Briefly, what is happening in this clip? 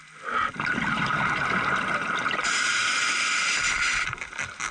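A diver breathing underwater through a regulator.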